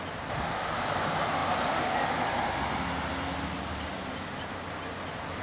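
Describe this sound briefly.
Street traffic.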